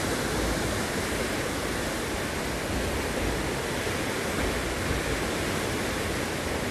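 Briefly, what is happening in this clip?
Steady rushing noise from the open window of a train running across a bridge over a flooded river: air streaming past and the train's running noise blend with the torrent below.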